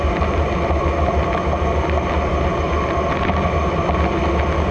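DN Solutions Puma TT2100SYYB CNC lathe rough-turning a Haynes 188 superalloy part with a CNMG turning insert under flood coolant spray. The spindle, cut and coolant make a steady machine noise with a low hum and a few held tones.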